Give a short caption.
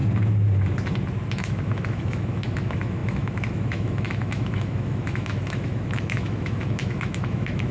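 Car tyres rolling slowly over a dirt road covered in fallen maple seeds, the seeds popping and crackling under the tread, like driving over bubble wrap.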